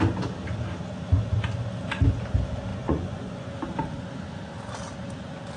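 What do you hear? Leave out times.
Kitchen handling noises: a spoon tapping and scraping in a container of guacamole, a wooden cutting board and utensils knocking on a stone counter, and a tortilla in a skillet being handled.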